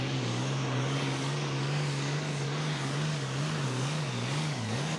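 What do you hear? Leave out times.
Turbocharged International hot farm tractor's diesel engine at full throttle pulling a sled.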